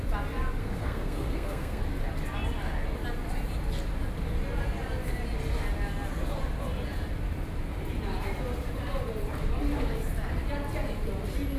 NTU Hospital Station, Taipei City - At the metro stations
At the metro stations., People waiting and traveling walking, (Sound and Taiwan -Taiwan SoundMap project/SoundMap20121129-10), Binaural recordings, Sony PCM D50 + Soundman OKM II
29 November 2012, 13:04